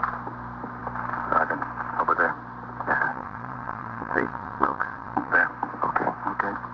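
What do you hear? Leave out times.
Indistinct voices on an old, narrow-band radio drama recording, over a steady low hum.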